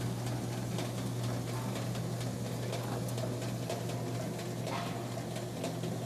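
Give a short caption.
Carter Day sizer tester running with a steady motor hum and the hiss of a grain sample tumbling in its rotating slotted drum.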